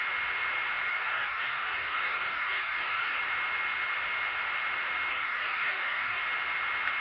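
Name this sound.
hiss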